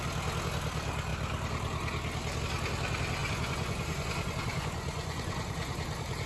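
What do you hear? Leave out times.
Case VAC tractor's four-cylinder engine running steadily with an even, pulsing exhaust while the tractor is driven.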